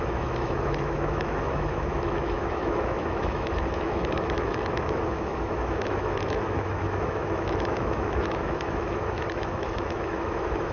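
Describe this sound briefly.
Steady rolling noise of riding along a paved trail: tyres on asphalt and air rushing past.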